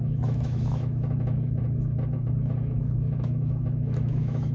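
A steady low machine hum, with a few faint clicks as spring clamps and leather are handled.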